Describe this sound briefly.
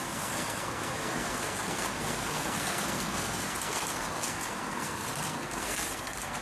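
A steady rushing background noise, like traffic or a ventilation unit.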